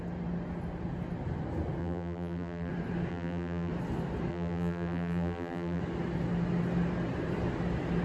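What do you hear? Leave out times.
Toronto Rocket subway train approaching through the tunnel and pulling in along the platform, its rumble growing steadily louder as it nears.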